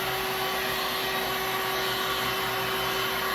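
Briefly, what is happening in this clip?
Handheld electric heat gun running steadily, a constant motor hum under the rush of its air flow, as it is swept over a wet epoxy resin coat to warm it.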